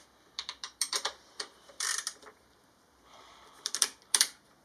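Socket ratchet clicking in short, uneven runs of sharp clicks while undoing a bolt on a motorcycle's exhaust link pipe, with a brief metallic rasp about two seconds in.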